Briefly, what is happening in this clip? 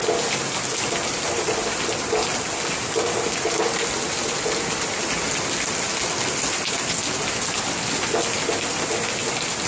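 Heavy rain falling steadily, a constant hiss with scattered sharper drips landing close by.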